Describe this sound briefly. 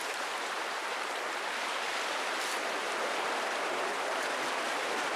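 Small sea waves lapping gently on a sandy shore, a steady soft wash of water.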